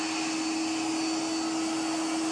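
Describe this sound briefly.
A 1979 Hitachi CV-95N commercial tub vacuum cleaner with an 800-watt motor, running steadily at one pitch with a thin high whine, while its floor tool is pushed over carpet.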